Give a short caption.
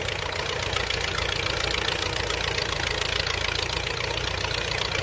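1946 Fordson Major E27N's 4.4-litre four-cylinder side-valve petrol/TVO engine running steadily under load, pulling a mounted plough through the ground.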